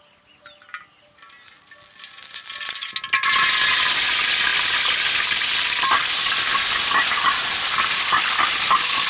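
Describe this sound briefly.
Chopped garlic sizzling in hot oil in a steel wok, stirred with a metal spatula.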